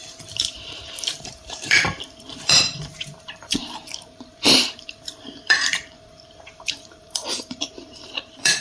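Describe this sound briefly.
A person eating with a metal fork and spoon: steady close-up chewing.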